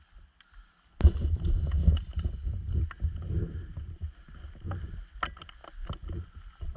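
Footsteps and rustling through dry fallen leaves and twigs, with movement noise close to a body-worn camera. A sharp click about a second in, then an uneven low rumble of movement with scattered snaps.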